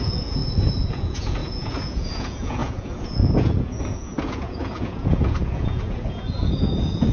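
Local passenger train running on the rails: a steady rumble with scattered knocks from the wheels. A thin, high wheel squeal is strong at first, fades after about a second, and comes back near the end.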